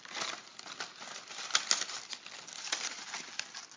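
Sheets of paper rustling and crinkling in the hands as they are folded, an irregular run of crackles that is loudest about two seconds in.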